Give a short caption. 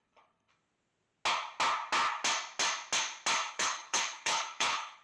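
A hammer striking the flange of a stamped-steel valve cover against a backing piece: a couple of light taps.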